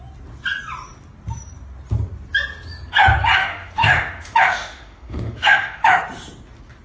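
Puppies yapping: a few thin whines in the first couple of seconds, then a run of about six short, high yaps over some three seconds.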